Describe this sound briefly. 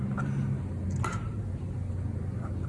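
Ink drawing strokes scratching on paper.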